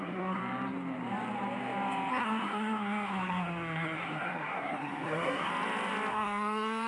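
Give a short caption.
Peugeot 205 race car's Mi16 16-valve four-cylinder engine revving hard around a tight circuit, its pitch repeatedly climbing and dropping through gear changes and braking for corners.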